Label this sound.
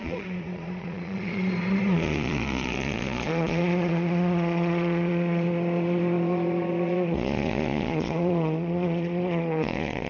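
rally car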